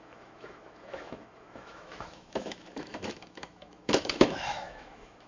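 Handling noise of scattered knocks and rubbing, with a louder cluster of knocks a little after three and a half seconds in, over a faint steady hum.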